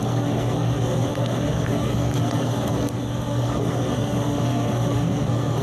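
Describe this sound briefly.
A steady low hum under a constant background hiss.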